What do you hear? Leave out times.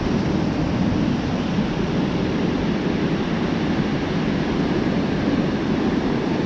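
Ocean surf washing steadily onto a beach, with some wind noise on the microphone.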